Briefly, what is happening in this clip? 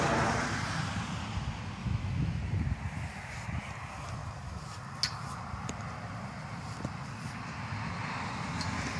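Road traffic going by on a highway: vehicles swell past and fade.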